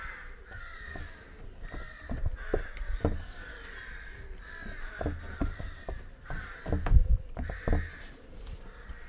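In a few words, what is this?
crow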